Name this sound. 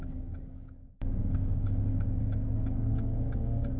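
car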